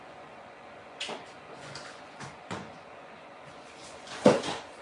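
Handling sounds of hot-glue crafting on a tabletop: scattered light taps and rustles as a hot glue gun and burlap leaves are worked onto a wreath form, with one sharper knock most of the way through, likely the glue gun or wreath set against the table.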